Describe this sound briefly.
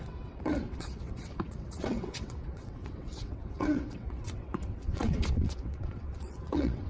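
Tennis rally.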